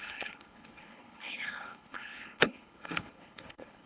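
A girl whispering in breathy, unclear sounds, with one sharp click a little past halfway, the loudest sound, and a few fainter clicks after it.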